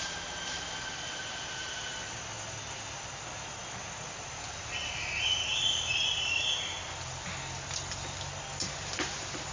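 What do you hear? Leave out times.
Forest insects, cicadas or crickets, keeping up one steady high-pitched drone.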